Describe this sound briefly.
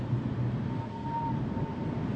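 Winter storm wind rushing and gusting.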